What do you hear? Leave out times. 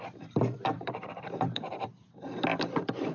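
Hand woodworking on pine boards: irregular sharp knocks of a hammer driving a chisel, scraping of the chisel in the wood, and boards knocking as they are handled on a wooden table. A low steady hum runs underneath.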